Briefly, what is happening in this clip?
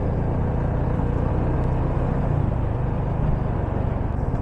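Yamaha FZ25's single-cylinder engine running steadily at cruising speed, heard through wind rush on a bike-mounted camera's microphone.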